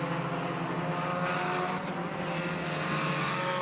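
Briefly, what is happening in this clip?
Race car engines running at speed around an oval track, their pitch rising and falling again and again as the cars accelerate out of the turns and pass by.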